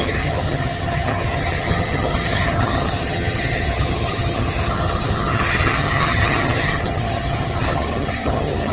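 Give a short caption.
Vacuum cleaner running steadily, its nozzle sucking up pet hair and dirt from under a car's rear seat.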